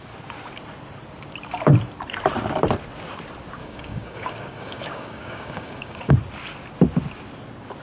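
Water splashing in two short bursts about four seconds apart, each a sharp slap followed by a few smaller splashes, over a faint steady hiss.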